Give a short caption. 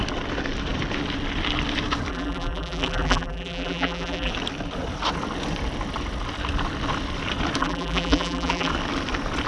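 Specialized Rockhopper mountain bike ridden along a dirt trail: tyres crunching over the ground with constant clicks and rattles from the bike.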